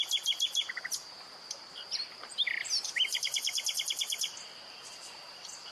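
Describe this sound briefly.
Common nightingale singing.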